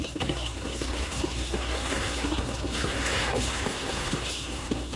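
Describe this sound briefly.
Water trickling steadily from a hose pipe into a plastic container.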